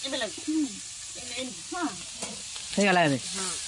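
Pieces of sea crab frying in oil in a metal wok, sizzling faintly while a metal spatula stirs them. Short bursts of voice break in a few times, the loudest about three seconds in.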